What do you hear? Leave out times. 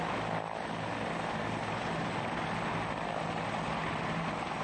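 Military helicopters, mainly CH-146 Griffons, running close by: a steady rotor beat under a high turbine whine.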